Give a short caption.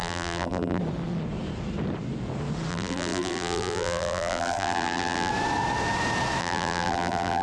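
GEPRC Mark 5 FPV quadcopter's brushless motors whining.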